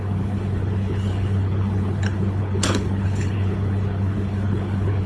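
Steady low electrical hum of a kitchen appliance or fan motor. Over it come a few light clicks as a glass sauce bottle is opened and handled, the sharpest about two and a half seconds in.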